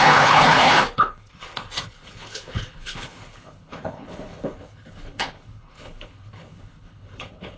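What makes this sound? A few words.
pipe handling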